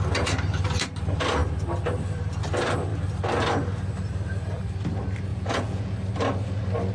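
Pickup truck engine idling steadily, with a series of metal clanks and rattles from a gooseneck trailer hitch and its safety chains being coupled.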